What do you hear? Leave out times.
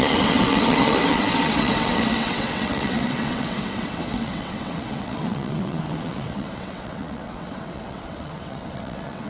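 Thameslink Class 700 electric multiple unit drawing away along the platform, its traction motors whining in steady tones over a rolling rumble.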